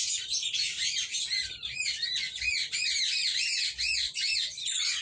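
Several caged lovebirds chirping in a dense, continuous chatter of short, shrill notes.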